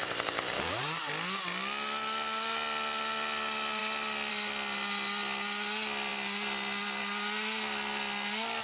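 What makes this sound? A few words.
chainsaw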